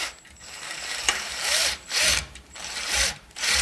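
Cordless drill driving a screw in about six short pulses, the motor whine rising and falling with each pulse.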